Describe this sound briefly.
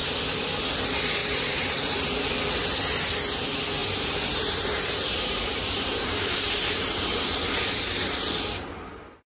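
Compressed-air spray gun hissing steadily as it sprays clear coat onto motorcycle fuel tanks, with a faint steady hum beneath.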